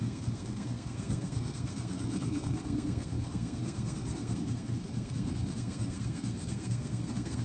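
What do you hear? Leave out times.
Pencil scratching faintly on drawing paper in quick, continuous back-and-forth shading strokes.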